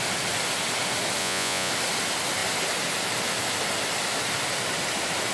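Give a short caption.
A river pouring down a small rocky cascade into a pool: a steady, even rush of water.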